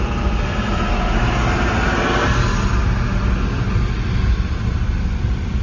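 Low steady rumble inside a car waiting in stop-and-go traffic, with a higher hiss and hum over it that fades out about two and a half seconds in.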